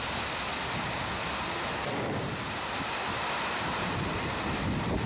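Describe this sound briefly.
Strong wind from a nearby tornadic storm rushing past and buffeting the microphone in a loud, steady noise.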